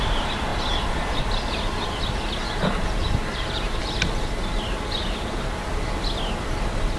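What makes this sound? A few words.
bird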